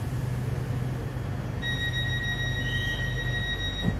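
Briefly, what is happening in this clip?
Inside a car of an SRT Dark Red Line electric commuter train (Hitachi AT100).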